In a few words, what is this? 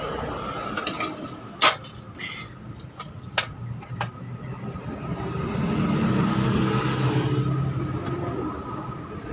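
motor vehicle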